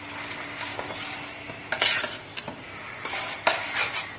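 Metal spoon stirring thick gram-flour batter in a stainless steel bowl, with a soft wet churning and a few sharp clinks as the spoon knocks the bowl's side.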